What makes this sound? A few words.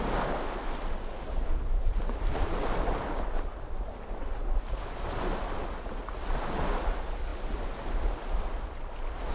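ocean waves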